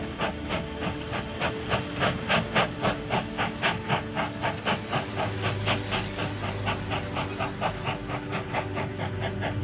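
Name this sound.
steam locomotive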